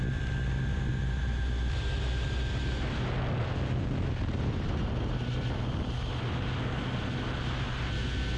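Align T-Rex 700E electric RC helicopter heard from its onboard camera in flight: a steady low rotor beat with a high, steady whine. From about three seconds in, the whine drops away under wind noise on the microphone, returning near the end.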